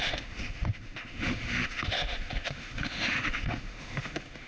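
Clothing rustling and scraping against a chest-mounted camera as a person clambers across a rope net, with a few sharp knocks, the loudest about three and a half seconds in.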